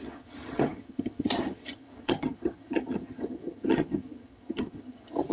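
Small plastic toy figures being handled and set down in a plastic dollhouse: a scattering of light clicks and knocks with soft rustling, the sharpest click about half a second in.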